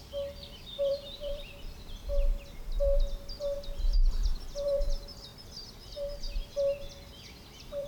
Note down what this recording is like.
A beautiful place in floodplain forest in region Židlochovicko. This wetland is habitat of rana arvalis, bombina bombina during the spring time.